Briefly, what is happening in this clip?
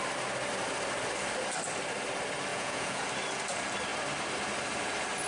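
Diesel engine of a Kobelco SK200 hydraulic excavator running steadily while it holds a Sakai tandem roller, over a dense, even noise.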